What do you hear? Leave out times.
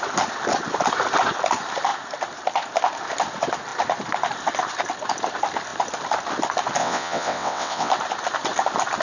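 Hoofbeats of a pair of harnessed horses pulling a cart along a dirt track: a continuous, irregular run of clip-clops from the two teams of hooves.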